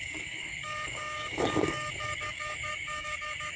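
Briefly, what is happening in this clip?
Night chorus of frogs and insects in a wet field: a steady high trilling throughout.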